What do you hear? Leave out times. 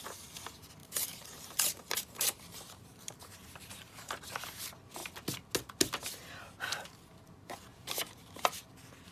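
Paper being cut with scissors and handled on a craft desk: irregular short snips, clicks and rustles throughout.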